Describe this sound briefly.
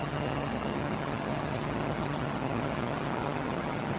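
Bus engines running: a loud, steady rumble.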